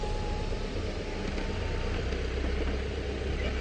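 Car engine and road rumble heard inside the cabin as the car rolls slowly forward. The low rumble grows a little stronger about halfway through.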